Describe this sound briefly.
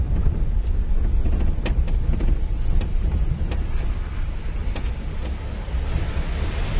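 Car running at low speed, heard from inside the cabin, with a steady low rumble from the engine and tyres on a dirt track.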